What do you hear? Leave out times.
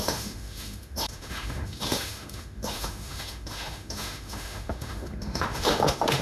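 Wet squelching of hands rubbing oil and seasoning into raw chicken drumsticks in a stainless steel bowl.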